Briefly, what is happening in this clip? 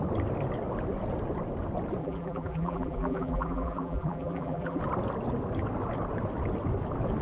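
Underwater ambience of a shallow coral reef: a continuous gurgling wash of moving water with a low rumble that comes and goes.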